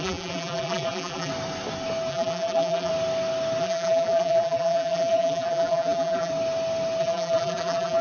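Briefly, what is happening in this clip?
Portable carpet spot cleaner running steadily, its motor giving a constant whine over the rush of suction as the hose nozzle draws water up off a wet carpet.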